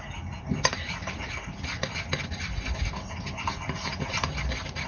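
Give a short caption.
Metal spoon stirring a thick cake-style batter of creamed butter, sugar, egg and flour in a large mixing bowl, scraping and clinking against the bowl's sides.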